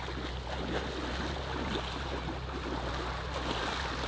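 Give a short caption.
Splashing of a person wading into shallow sea water, with a steady low rumble beneath.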